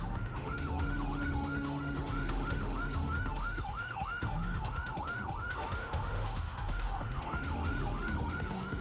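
Police siren on a fast yelp, wailing up and down about four times a second without a break, over the low sound of a running vehicle engine.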